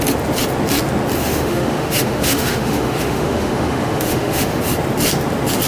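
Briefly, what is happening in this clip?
Chef's knife cutting into a halved red onion and tapping a plastic cutting board.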